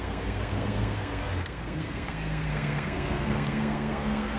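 Southern Class 377 Electrostar electric multiple unit approaching along the platform, running with a steady noise and a low electric hum that steps up in pitch a couple of times. A few sharp clicks stand out.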